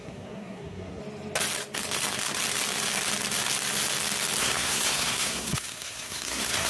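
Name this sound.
welder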